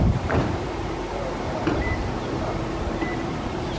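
Steady outdoor background noise with a faint low hum running through it. A short rising sound comes about half a second in, then two brief high chirps near the middle.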